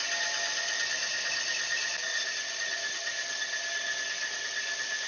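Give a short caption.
Bandsaw running and ripping through a bark-covered log, a steady whine over the hiss of the blade in the wood.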